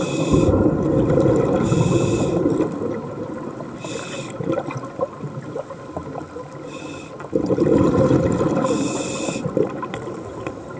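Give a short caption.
A scuba diver breathing through a regulator underwater: several long gushes of exhaled bubbles, with short high hisses from the regulator on the in-breaths between them.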